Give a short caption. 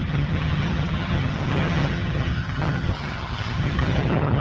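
Wind buffeting the microphone while sliding fast down a groomed ski slope, with the hiss and scrape of edges on packed snow swelling and fading through the turns.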